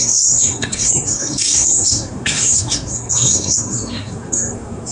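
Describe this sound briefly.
Male blue-crowned hanging parrot (serindit) calling continuously.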